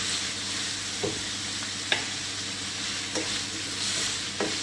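Shredded chicken sizzling in oil in a stainless steel frying pan over high heat, turned with a spatula that knocks against the pan about four times.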